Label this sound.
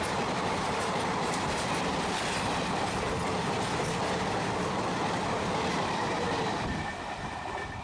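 diesel train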